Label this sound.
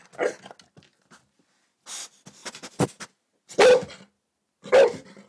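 dog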